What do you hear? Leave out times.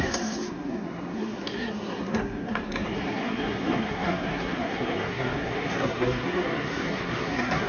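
Office photocopier humming steadily while paper rustles and a few knocks sound as the original is laid on the scanner glass.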